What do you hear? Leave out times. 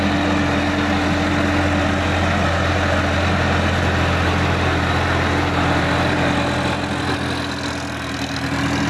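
Sonalika DI-50 RX tractor's diesel engine running steadily under load while driving a rotary tiller through the soil.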